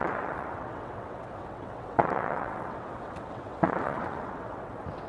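Distant gunshots from target shooting, three sharp pops about two seconds apart, each followed by a long rolling echo that fades away.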